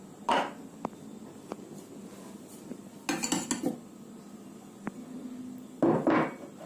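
Clinks and clatters of a stainless-steel mixer-grinder jar, its lid and small bowls being handled as banana slices are tipped into the jar: a knock about half a second in, a cluster around three and a half seconds in, and a louder double clatter near the end.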